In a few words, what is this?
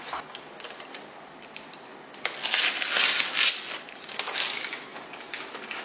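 crinkling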